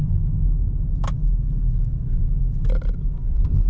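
Dodge Charger Scat Pack's 6.4-litre Hemi V8 running under way, a steady low rumble heard inside the cabin. A single brief click sounds about a second in.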